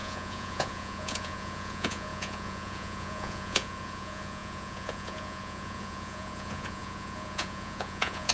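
Jaguar XF's 5.0-litre V8 idling steadily, heard from inside the cabin, with scattered sharp clicks and knocks of the glove-compartment and console lids being handled. The loudest knock comes about three and a half seconds in, and a cluster of clicks comes near the end.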